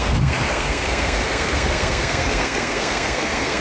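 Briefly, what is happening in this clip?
A rocky stream running, a steady rushing hiss of water, with a few low gusts of wind buffeting the microphone.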